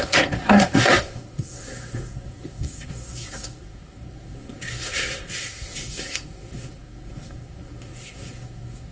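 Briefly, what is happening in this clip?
Christmas card being trimmed.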